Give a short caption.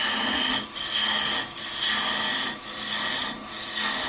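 A small spindle gouge cutting the tip of a wooden finial spinning on a lathe, in a series of short passes. A high whine sounds during the cuts and rises slightly over the longer ones.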